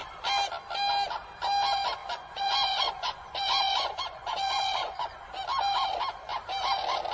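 A pair of common cranes giving their unison call, a pair-bonding duet. A run of repeated bugling calls comes a little over once a second, with the two birds' notes overlapping and doubling.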